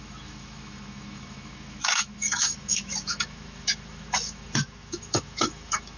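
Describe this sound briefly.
A handheld squeeze-type craft circle punch cutting through cardstock.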